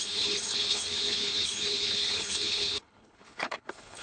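Table saw running and crosscutting wood strips on a sled: a steady whine and hiss with a few brief louder hisses, cutting off suddenly about three seconds in, followed by a few faint knocks.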